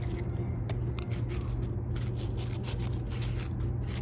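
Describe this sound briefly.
Gritty crunching and scraping of a perlite-and-soil potting mix as fingers press and firm it around a cedar seedling in a small plastic pot, a dense run of small irregular crackles and clicks.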